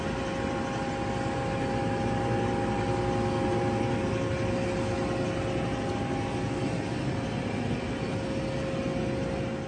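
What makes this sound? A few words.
band saw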